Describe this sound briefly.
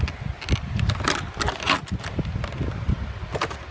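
Handling noise from a die-cast toy car and a clear plastic display case: sharp clicks, taps and crinkles of plastic and metal.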